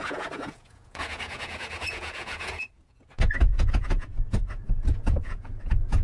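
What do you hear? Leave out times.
Steel plane parts lapped by hand: repeated back-and-forth strokes of metal rubbing on an abrasive, flattening them.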